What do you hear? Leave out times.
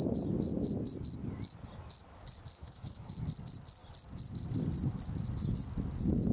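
Male European field cricket (Gryllus campestris) singing.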